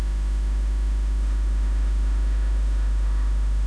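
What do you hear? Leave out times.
Steady electrical mains hum in the recording: a constant low 50 Hz drone with a ladder of steady overtones above it, unchanging throughout.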